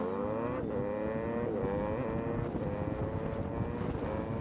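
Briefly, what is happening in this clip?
Motorcycle engine rising and falling in pitch as the throttle opens and closes through the gears while riding, under wind noise on a helmet-mounted camera.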